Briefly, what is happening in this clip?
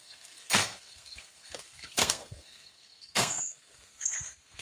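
A hand-swung blade slashing through brush and undergrowth while clearing ground.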